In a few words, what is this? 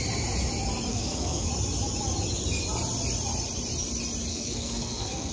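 train station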